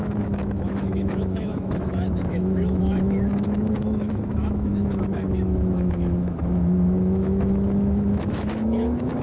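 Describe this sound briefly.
Ferrari F430's 4.3-litre V8 engine driving under way, heard from inside the open-top cabin.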